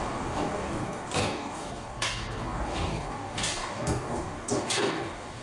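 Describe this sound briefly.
Wooden shelf being handled and shifted into place against the wall: a string of sharp knocks and clicks, about seven in all.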